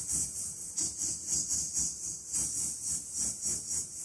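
Rhythmic hissing "sss" sounds, about three a second, voiced into a wireless handheld microphone and heard through the karaoke speakers: a test of the mic's treble and sibilance.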